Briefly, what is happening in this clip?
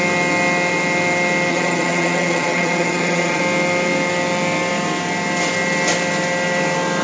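Electric ginger garlic paste grinding machine switched on.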